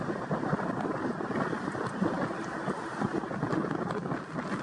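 Gusty wind buffeting the microphone: a steady rough rush with uneven swells and no clear tone.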